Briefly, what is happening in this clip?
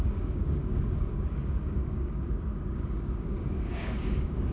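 Steady low rumble of a road vehicle driving on a paved road, engine and tyre noise running on without change.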